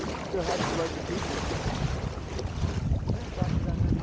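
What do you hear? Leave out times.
Wind buffeting the microphone over water rushing and splashing along the hull of a small wooden sailboat moving fast under sail, rising and falling in gusts.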